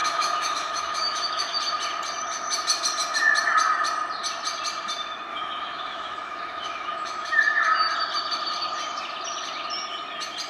Wyspa Sobieszewska, Gdańsk, Poland - Las ranek
Las ranek rec. Rafał Kołacki
8 June 2015, 04:35